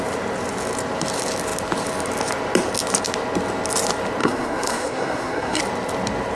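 Red silicone spatula scraping thick whipped dalgona foam out of a nonstick pan, with a few short clicks and taps of spatula and pan, the sharpest about two and a half seconds in. A steady hum with several fixed pitches runs underneath.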